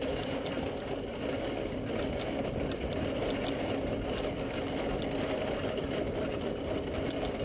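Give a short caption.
Horse-drawn carriage rolling at a trot over a sandy track: a steady rumble of the wheels with the vehicle rattling.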